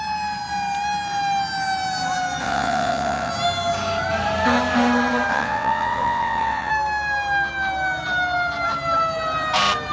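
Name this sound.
fire truck siren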